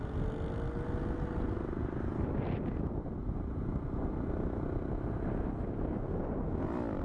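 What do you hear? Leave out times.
Motorcycle running along at road speed, heard from on the bike, with heavy wind rumble over the microphone.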